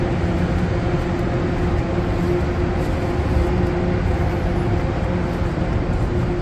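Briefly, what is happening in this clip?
Steady mechanical hum over a low rumble, with a constant drone that holds the same pitch throughout.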